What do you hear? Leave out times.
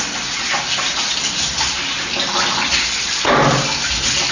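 Kitchen clatter of pots, pans and utensils.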